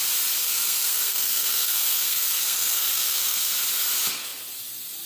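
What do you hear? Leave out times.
Plasma cutter cutting steel.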